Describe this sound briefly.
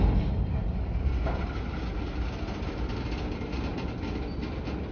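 Loaded coal hopper cars of a freight train rolling past, a steady low rumble of steel wheels on rail with faint high tones coming and going.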